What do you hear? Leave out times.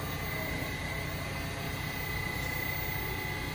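R68 subway train at the platform: a steady low rumble with a thin, steady high-pitched tone running through it.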